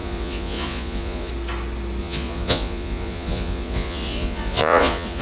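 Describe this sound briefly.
Chef's knife cutting a yellow bell pepper on a plastic cutting board.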